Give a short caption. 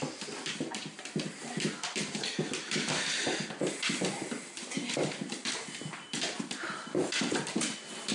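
English Springer Spaniel in a severe epileptic seizure: claws and paws clattering fast and irregularly on a wooden floor as its legs paddle.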